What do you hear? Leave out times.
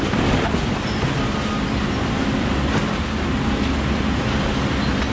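REB-2 two-ram scrap baler running steadily.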